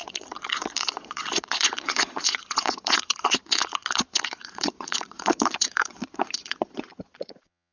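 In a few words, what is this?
chewing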